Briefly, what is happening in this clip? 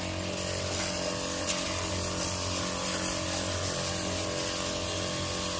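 Motorized sprayer pump running steadily with an even hum, and the hiss of disinfectant spraying from the wand.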